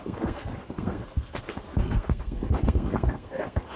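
A horse walking down a packed-snow path: an uneven run of muffled hoof falls, a few each second.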